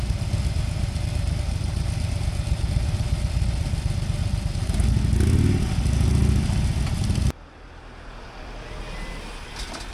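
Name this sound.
motorcycle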